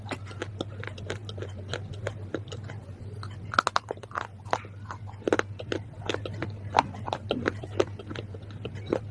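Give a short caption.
Close-miked crunchy chewing of baked clay-pot and slate-pencil pieces.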